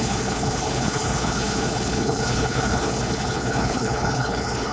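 Borewell drilling rig running steadily: a constant engine drone with an even hiss over it.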